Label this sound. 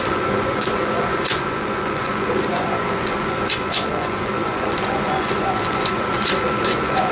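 battery short circuit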